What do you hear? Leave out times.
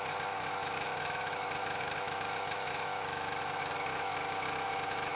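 Two-stroke chainsaw engine running at a steady speed, exhausting through a long straight pipe fitted to its muffler.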